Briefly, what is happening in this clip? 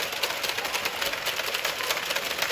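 Arena crowd making a dense, crackling patter of clapping during a basketball free throw.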